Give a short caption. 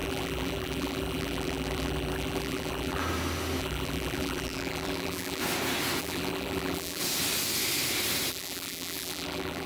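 Ganesh KSL-7612T CNC turning center running with its chuck spinning: a steady machine hum.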